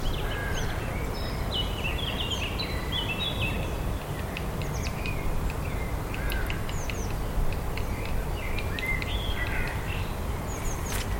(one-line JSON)
{"title": "Rue du Maquis, Strasbourg, France - Ecole Ampère - Birds at the back of the Schoolyard", "date": "2018-04-06 14:59:00", "description": "Some stork birds at the back of the schoolyard.", "latitude": "48.56", "longitude": "7.78", "altitude": "141", "timezone": "Europe/Paris"}